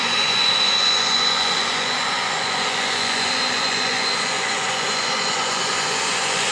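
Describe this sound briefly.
Aérospatiale Alouette III helicopter's turboshaft engine spooling up on the ground.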